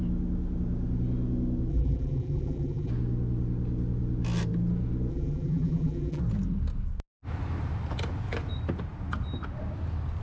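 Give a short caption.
Straight-piped Toyota Supra 2JZ inline-six with a big turbo, idling and rolling at low revs with a steady, deep drone.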